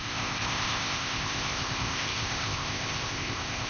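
Marinated chicken legs sizzling steadily in hot ghee in a nonstick tawa, over a steady low hum.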